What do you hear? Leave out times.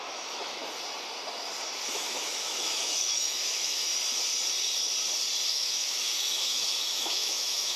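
Freight train of container flatcars rolling past: the steel wheels running on the rails make a steady, dense, high hiss.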